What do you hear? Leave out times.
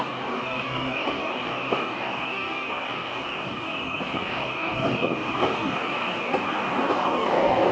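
Taiwan Railways EMU800 electric multiple unit pulling out and gathering speed, its traction motors giving a steady whine while the wheels click over rail joints.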